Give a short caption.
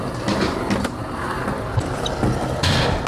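Skateboard wheels rolling on smooth concrete, broken by many sharp snaps and slaps as the board is popped and lands, with longer scraping stretches of trucks grinding on concrete ledges.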